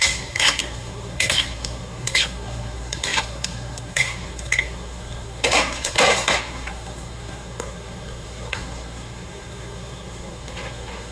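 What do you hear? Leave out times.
Two metal ice cream spades clinking and scraping on a frozen granite slab as ice cream and chocolate syrup are chopped and folded together.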